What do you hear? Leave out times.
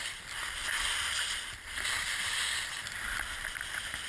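Ski-mountaineering skis sliding and scraping over packed snow on a fast downhill run.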